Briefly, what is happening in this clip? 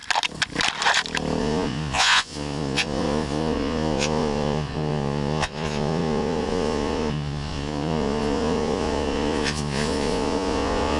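Off-road motorcycle engine running hard, its pitch rising and falling with the throttle and dropping off briefly several times, with sharp knocks and scrapes throughout.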